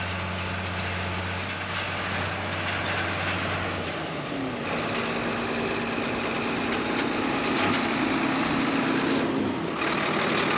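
Buhler Versatile 2210 tractor's diesel engine running steadily as it pulls a harrow packer, its pitch shifting about halfway through and again near the end.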